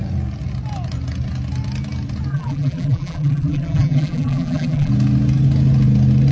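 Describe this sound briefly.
Giant-tyred lifted mud truck's engine revving hard in a series of long rising-and-falling swells as it climbs onto and crushes a car in the mud.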